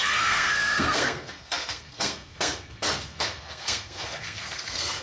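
A plastic computer keyboard being smashed in a tantrum, a run of hard knocks about two to three a second. It opens with a loud held yell of about a second.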